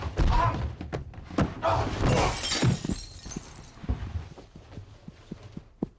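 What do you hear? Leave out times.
Sounds of a violent fistfight: repeated thuds of blows and bodies hitting, and things knocked over and breaking.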